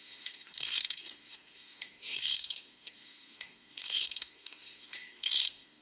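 Ratcheting wrench working a bolt loose on the axle-to-engine plate, giving four short bursts of rapid ratchet clicking, one on each back-stroke about every second and a half, with single sharp ticks between.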